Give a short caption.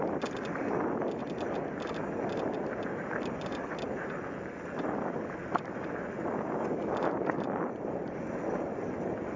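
Mountain bike riding fast down a dirt singletrack, with a steady rush of wind on the microphone over the tyres on dirt.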